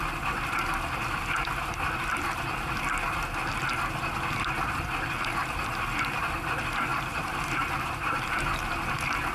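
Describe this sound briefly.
Dishwasher wash cycle heard from inside the tub: water jets spraying and splashing steadily over the dishes and rack.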